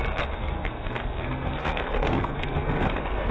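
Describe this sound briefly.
BMW E36 328i's straight-six engine pulling hard from a launch, its pitch climbing and falling again and again as the car accelerates and slows between cones, heard from inside the cabin.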